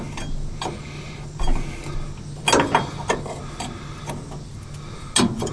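Irregular metal clicks and knocks as a metal parking brake cable bracket is handled and set into place, with two sharper clacks about three seconds in and near the end. A low steady hum runs underneath.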